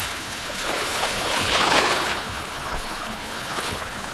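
Small sea waves breaking and washing up a sandy beach, one wave swelling to a peak about two seconds in and then fading.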